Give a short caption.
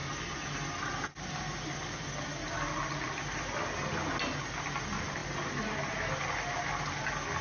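Marinated chicken pieces sizzling in hot oil in a frying pan as they are dropped in one by one, with a few sharp pops.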